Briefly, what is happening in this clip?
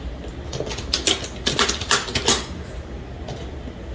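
Typing on a computer keyboard: a quick, irregular patter of key clicks, with a few louder keystrokes standing out among them.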